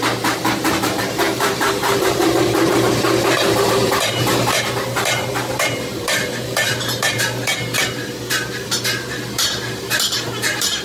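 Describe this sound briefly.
A hand tool worked against the rubber inside a large tractor tire.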